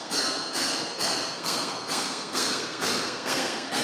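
Steady hammer blows, about two a second, each with a short metallic ring, as masonry is knocked out to remove a window frame.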